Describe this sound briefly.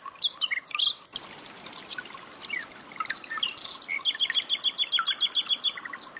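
Common nightingale singing.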